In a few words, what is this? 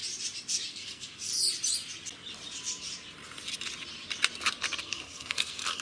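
bird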